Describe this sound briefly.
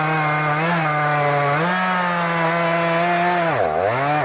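Two-stroke chainsaw cutting into the trunk of a standing tree to fell it.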